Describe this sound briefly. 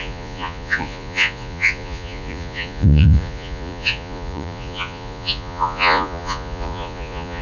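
Close-miked chewing and lip smacking of a mouthful of curry and rice eaten by hand, with a run of sharp, wet mouth clicks.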